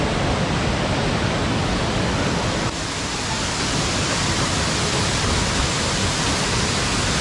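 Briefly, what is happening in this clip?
Waterfall pouring into a plunge pool, close by: a steady, loud rush of falling water.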